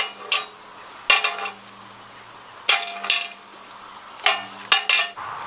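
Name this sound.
cartridge cases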